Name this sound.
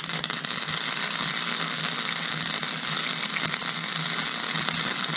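welder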